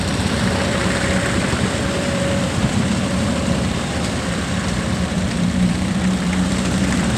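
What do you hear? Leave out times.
Kobelco hydraulic excavator's diesel engine running steadily with a low drone as the machine digs and lifts wet mud with its bucket.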